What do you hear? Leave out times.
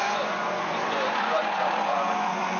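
Several Euro Rod race car engines running hard together as the pack laps the oval, their pitch rising and falling as they come off and on the throttle through the bends.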